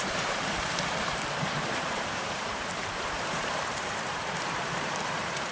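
Small waves of a calm sea washing against a rocky shore, a steady soft hiss of water, with a few faint clicks.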